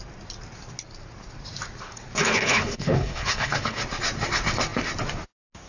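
A cast iron pan and a charred log being moved about on a wood stove's cast iron top: a loud scrape about two seconds in, then a string of knocks and clicks.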